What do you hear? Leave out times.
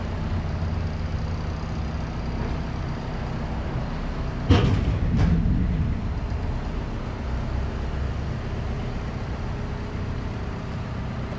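2016 Isuzu NRR box truck's four-cylinder turbodiesel idling steadily.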